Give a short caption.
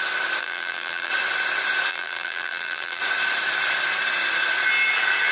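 A chisel scraping a spinning wooden blank on a homemade lathe driven by a washing-machine motor.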